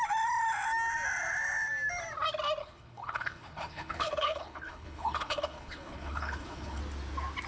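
A rooster crowing: one long call of about two seconds at the start, followed by shorter poultry calls and clucks.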